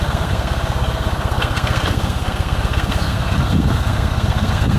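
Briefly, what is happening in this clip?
Four-wheel-drive tractor engine running steadily under load as it drags a custom-made trenching blade through the soil.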